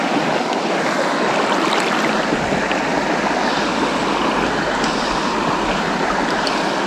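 Shallow rocky river flowing steadily over stones: an even rush and babble of water.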